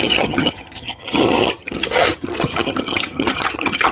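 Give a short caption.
Close-miked eating sounds: a man slurping and wetly chewing soupy knife-cut noodles in spicy broth, a dense run of small wet smacks and clicks with brief pauses, with light scrapes of wooden chopsticks.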